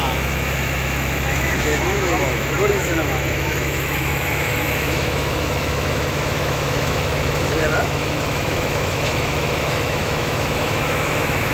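Bus driving at road speed, heard from inside the cabin: a steady low drone of engine and road noise.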